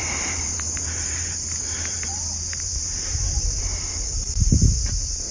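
A steady, high-pitched shrill chorus of insects carrying on without a break, with some low rumbling in the second half.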